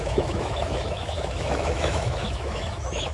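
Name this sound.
water splashing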